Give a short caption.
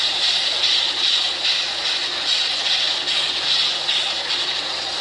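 Model railroad freight train of hopper cars behind a steam locomotive rolling past on the layout track: a steady hiss of wheels on the rails with a light, fairly regular clicking.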